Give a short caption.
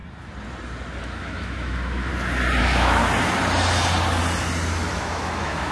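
Road traffic.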